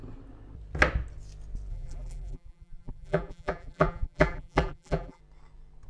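Kitchen knife chopping peeled chestnuts on a wooden cutting board: a quick run of about six sharp cuts in the second half. Earlier there is a single knock about half a second in.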